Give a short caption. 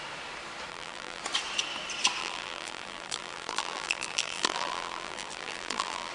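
Tennis rally on an indoor hard court.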